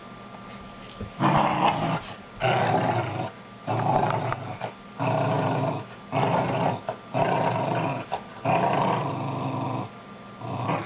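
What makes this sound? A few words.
dog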